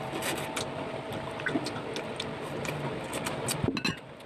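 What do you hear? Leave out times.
Eating sounds of unripe mango with a chili dip.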